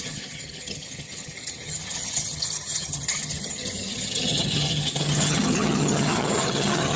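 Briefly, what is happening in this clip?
Battery-powered Trackmaster toy train motor whirring and rattling along plastic track.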